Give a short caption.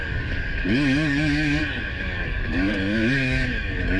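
Husqvarna 300 two-stroke dirt bike engine being ridden, its pitch rising and falling again and again as the throttle is opened and closed, with some clatter from the bike over rough ground.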